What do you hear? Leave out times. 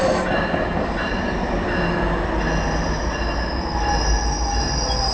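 Metrolink bilevel passenger train rolling past.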